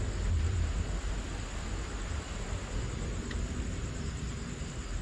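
Strong wind buffeting the microphone, a low unsteady rumble over an even rustling hiss, with a thin steady high-pitched whine running underneath.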